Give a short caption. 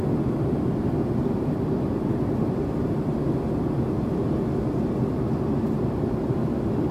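Steady low rush of a Boeing 767-400ER's cabin noise at cruise altitude, heard from inside the economy cabin, unchanging throughout.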